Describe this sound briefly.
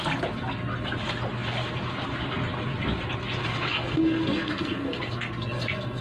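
Pork sinigang broth bubbling in a wok on a gas burner.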